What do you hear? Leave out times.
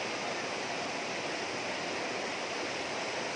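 Shallow river rushing steadily over rocks and rapids.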